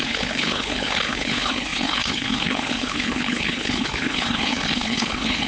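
Inside a MAN SL200 city bus, its diesel engine running steadily, with a few faint ticks or rattles from the cabin.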